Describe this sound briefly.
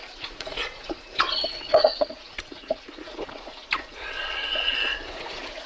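Close-up wet chewing and lip-smacking of someone eating pork ribs and rice by hand, with many small irregular mouth clicks.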